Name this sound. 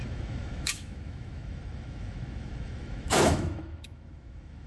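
pistol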